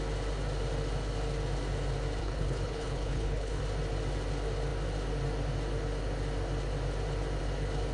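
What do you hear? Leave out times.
Ship's engine-room machinery running steadily: a loud, deafening deep drone with constant humming tones over it, unchanging throughout.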